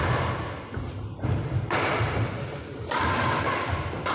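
Badminton rackets hitting a shuttlecock during a rally: three sharp hits, one right at the start, one about two seconds in and one just over a second later. Each hit echoes in the large hall.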